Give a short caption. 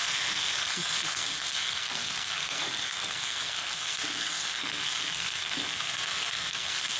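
Bacon and hot fat sizzling in pans over a campfire.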